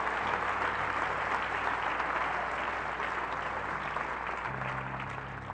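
Church congregation applauding, a steady clapping that dies away over the last second or so.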